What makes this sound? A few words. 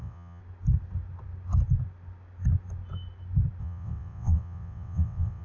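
keyboard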